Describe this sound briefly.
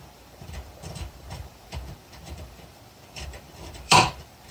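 Light metallic clicks and ticks as an M10 tap and tap wrench are handled and the tap is turned back out of a drilled spark plug body held in a steel bench vise.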